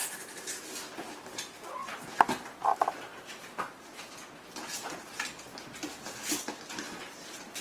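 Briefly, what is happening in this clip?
Month-old puppies moving about in a cardboard box, their paws scratching and pattering on cardboard and floor.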